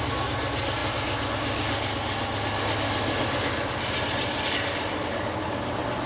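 Diesel locomotives of a Union Pacific coal train running: a loud, steady drone with a low engine hum underneath and rail noise.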